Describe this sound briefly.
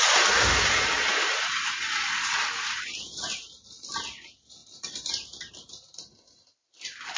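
Plastic food packaging rustling and crinkling as it is handled, with red contents poured from a clear bag into a steel pot.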